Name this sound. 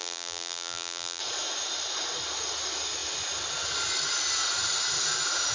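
background noise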